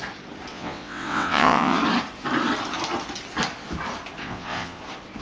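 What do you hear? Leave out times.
A Jack Russell terrier and a golden retriever play-fighting over a toy, growling and scuffling, with many short sharp sounds.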